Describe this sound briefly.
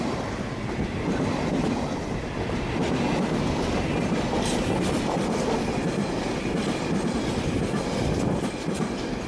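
Loaded container wagons of a long freight train rolling past at close range.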